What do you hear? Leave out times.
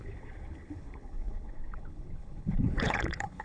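Scuba diver's exhaled bubbles from the regulator, recorded underwater.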